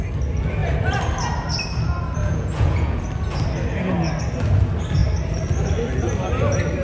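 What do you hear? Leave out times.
Basketballs bouncing irregularly on a hardwood gym floor, several at once, echoing in the large hall, over voices.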